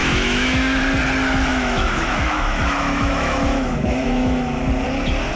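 Sports car engine sound with tyre squeal, its note rising, holding and dipping twice, over regular short knocks about three a second.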